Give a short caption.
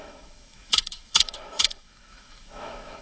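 Airsoft gunfire.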